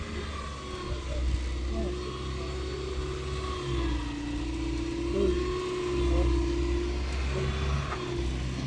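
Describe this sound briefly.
1988 Toyota 4Runner's engine running at low crawling speed with a steady drone that dips and picks up a few times as it climbs over boulders in low range. People's voices are heard in the background.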